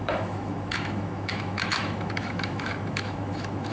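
Sharp clicks and taps of small hard parts being handled as an e-cigarette atomizer is picked up from the table and brought to the vape mod. Several clicks crowd into the first two seconds, then lighter ticks follow.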